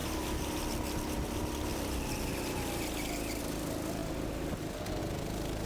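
Go-kart engine running with a steady drone, its pitch holding nearly level.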